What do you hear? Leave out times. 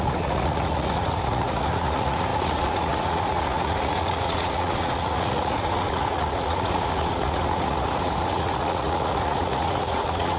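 Drag racing cars idling at the starting line: a steady engine rumble with no revving.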